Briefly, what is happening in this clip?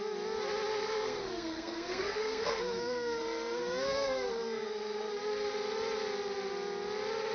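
QAV250 FPV quadcopter's four brushless motors and propellers whining, heard from the Mobius camera on board; the pitch wavers up and down with throttle changes.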